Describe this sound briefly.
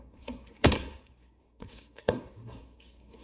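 A partly filled plastic water bottle thunking down on a wooden tabletop during bottle flips.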